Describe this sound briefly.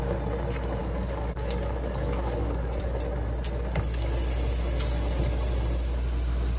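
Corn tortilla sizzling in hot oil in a pan.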